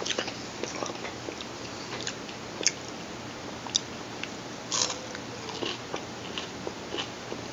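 A person chewing a crunchy fried breakfast bite, with faint, irregular crunches.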